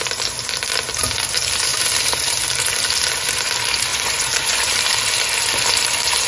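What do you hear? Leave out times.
Beef chunks with green onion and ginger sizzling in hot oil in an enamelled pot.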